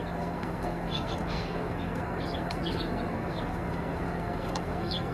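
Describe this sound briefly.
Young chickens peeping: short, high chirps in irregular clusters.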